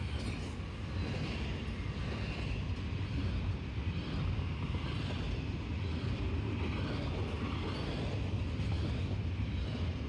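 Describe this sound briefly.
Freight train cars rolling past close by: a loud, steady rumble of steel wheels on rail from autorack and double-stack intermodal well cars, with a faint regular pulsing as the wheel sets go by.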